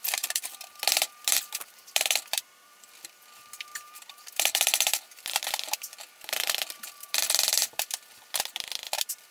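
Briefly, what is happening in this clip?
Metal clinking and clattering in short, irregular bursts from tools and parts being worked on the bare aluminium block of a Subaru EJ255 flat-four as its case is unbolted and split.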